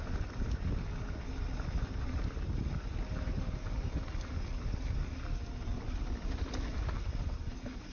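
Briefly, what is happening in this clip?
Mountain bike riding down a dirt singletrack: steady wind buffeting the microphone over the tyres on the trail, with a few sharp clicks and rattles from the bike.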